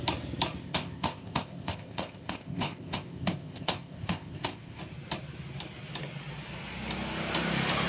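Steady metallic tapping, about three strikes a second, each with a short ring, over the low hum of an engine running in the background. The tapping stops about two-thirds of the way through, and the engine noise grows louder near the end.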